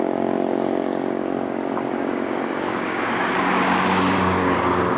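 Heavy diesel vehicles, an intercity bus and a truck, passing at close range: a steady engine drone at first, then a louder rushing sound of the passing bus from about three and a half seconds in.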